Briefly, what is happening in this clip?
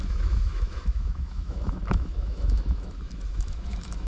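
Wind buffeting the microphone in a steady low rumble while a snowboard slides and scrapes over packed snow, giving a rough hiss with many small scratchy ticks.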